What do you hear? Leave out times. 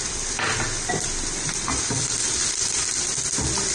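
Chopped garlic sizzling in hot oil in a stainless steel frying pan.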